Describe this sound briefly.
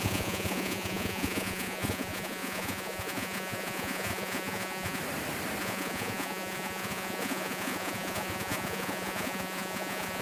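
Water overflowing a dam spillway, a broad sheet pouring down the sloping concrete face into churning white water.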